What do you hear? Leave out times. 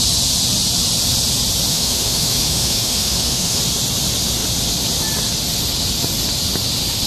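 Insects singing in a steady, high-pitched chorus.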